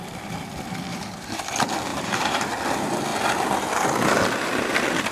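Skateboard wheels rolling on pavement: a steady rushing, grinding noise that grows louder about one and a half seconds in, with a few sharp clicks.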